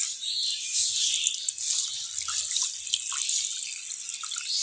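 Water poured in a steady stream from a jug into a metal pot of liquid, splashing with small plinking drops.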